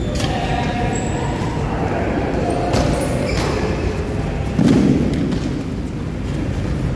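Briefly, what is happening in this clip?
Badminton play in a large echoing hall: a few sharp knocks of rackets hitting the shuttlecock.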